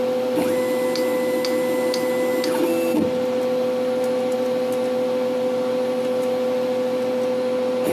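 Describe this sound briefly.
Stepper-motor-driven automatic tool-changer turret on an Emco Compact 5 CNC lathe indexing.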